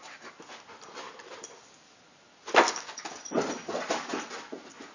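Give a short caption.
A dog panting and scrabbling about while playing with a ball, with many small rustles and clicks.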